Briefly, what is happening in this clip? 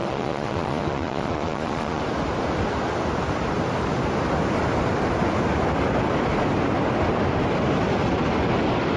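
Ocean surf breaking and washing up on a sandy beach.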